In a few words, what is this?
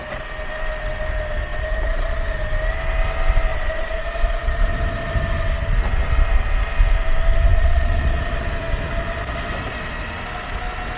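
electric skateboard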